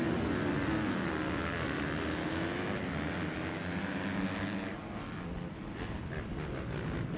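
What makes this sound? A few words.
motorcycle engine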